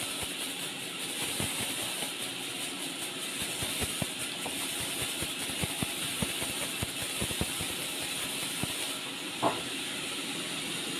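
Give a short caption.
Sawmill band saw running steadily.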